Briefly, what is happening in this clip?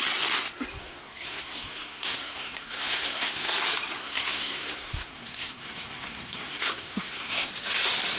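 Lychee tree leaves and twigs rustling and crackling irregularly as branches are pulled and bunches of fruit are picked.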